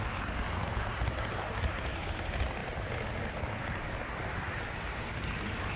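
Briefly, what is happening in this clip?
HO-scale model train running on KATO Unitrack, heard up close from a camera riding on it: a steady rolling rumble of wheels on rail with motor whirr.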